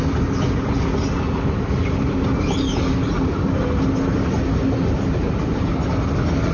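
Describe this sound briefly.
Mall escalator machinery running under a rider: a steady low mechanical rumble with one constant hum.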